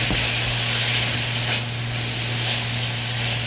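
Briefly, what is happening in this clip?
Onions, peppers and spices sizzling in olive oil in a stainless skillet, just after red wine vinegar went in, hissing and slowly dying down while a spatula stirs them, with a few light scrapes against the pan.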